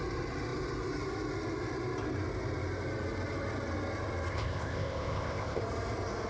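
Loud, steady machine noise: a low droning hum under a dense, even rumble, with no clear break.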